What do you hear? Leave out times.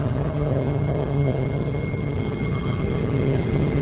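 Tosaden streetcar running.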